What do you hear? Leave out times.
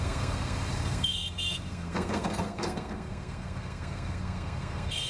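Komatsu PC350 excavator's diesel engine and hydraulics running steadily under load while loading and digging earth.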